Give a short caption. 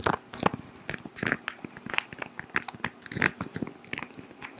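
Long fingernails tapping and scratching on a glass perfume bottle held right against the microphone: dense, irregular crisp clicks with short scratchy strokes in between.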